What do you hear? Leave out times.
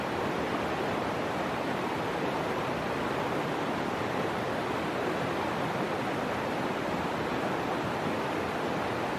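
Fast, shallow mountain river rushing over rocks and boulders: a steady, even rush of water.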